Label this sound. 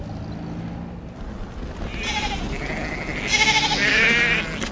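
goat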